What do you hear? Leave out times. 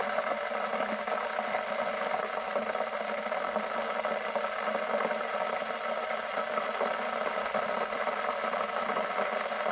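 Curry gravy simmering in a nonstick pan: a steady bubbling hiss full of small crackles and pops, with a few sharper clicks along the way.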